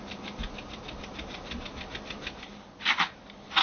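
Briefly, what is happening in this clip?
Cocoa powder being sifted through a small mesh sieve.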